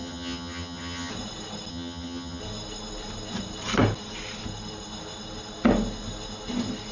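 Two sharp wooden knocks as the small pine box is handled and set against its wooden base, about three and a half seconds in and again, louder, about five and a half seconds in, with a faint third tap just after. A faint steady hum lies underneath.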